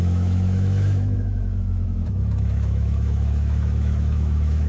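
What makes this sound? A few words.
pickup truck engine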